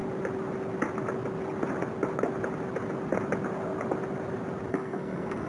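Computer keyboard keystrokes: a handful of scattered key presses, some singly and a couple in quick pairs, over a faint steady hum.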